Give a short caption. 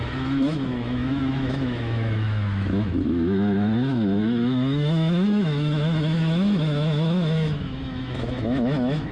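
KTM SX 125's single-cylinder two-stroke engine revving hard under load.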